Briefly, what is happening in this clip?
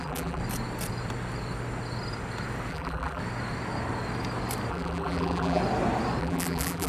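Insects chirping in a steady, even rhythm of high-pitched pulses.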